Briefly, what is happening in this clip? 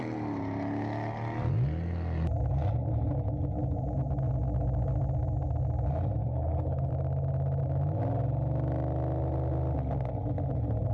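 1994 Camaro Z28's LT1 V8 through an SLP Loudmouth exhaust.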